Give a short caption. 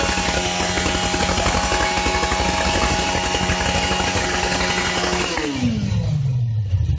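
Sportbike engine held at steady high revs during a burnout, the rear tyre spinning on the paving under a dense noisy hiss.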